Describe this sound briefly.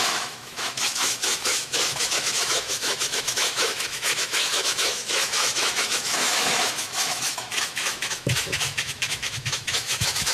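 Stiff paintbrush scrubbing orange craft paint onto a textured pumpkin cutout: rapid, scratchy back-and-forth strokes as the paint is worked into the little dimples and creases.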